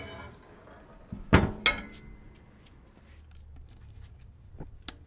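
Steel lid of an offset smoker shut with two quick clanks about one and a half seconds in, the second leaving a brief metallic ring. A couple of small clicks follow near the end.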